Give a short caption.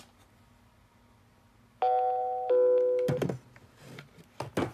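Panasonic 2.4 GHz cordless phone ringing for an incoming call.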